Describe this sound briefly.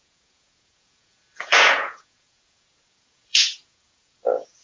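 Three sharp knocks of whiteboard markers being handled against the board and its tray.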